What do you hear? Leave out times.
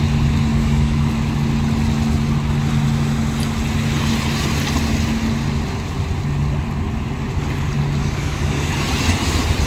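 Steady low diesel hum of a Caledonian MacBrayne car ferry idling at its berth, with small waves washing over the shingle.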